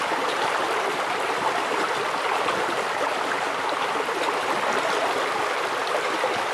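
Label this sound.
stream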